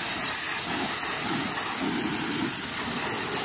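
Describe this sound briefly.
Pressure washer jet spraying with a steady hiss against the base of a painted wooden picket fence, the tone shifting slightly as the wand moves along.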